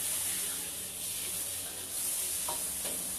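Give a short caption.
Hokkien mee stir-frying in a wok over a high gas flame: a steady sizzle and hiss of the frying noodles with the burner running.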